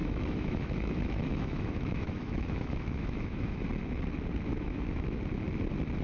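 Ducati Hyperstrada's L-twin engine running while the bike is ridden along a country road, mixed with steady wind rush on the microphone.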